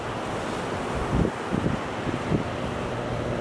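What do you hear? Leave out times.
Surf breaking on a beach with wind rumbling on the microphone.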